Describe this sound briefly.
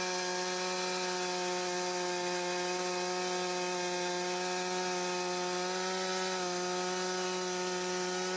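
Stihl MS 441 two-stroke chainsaw on an Alaskan chainsaw mill, idling unevenly.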